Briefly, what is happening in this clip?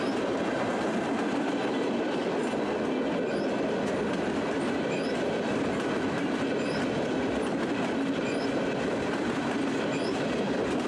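Freight train of tank cars rolling past close by.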